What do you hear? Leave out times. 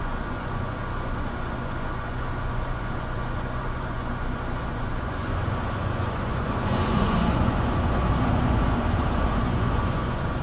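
Mercedes-Benz Citaro C2 G articulated bus running in service, a steady engine and road rumble heard on board.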